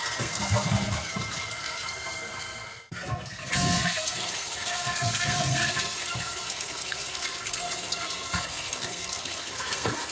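Two-piece toilet flushing, water rushing steadily; the sound cuts out briefly about two and a half seconds in, then resumes.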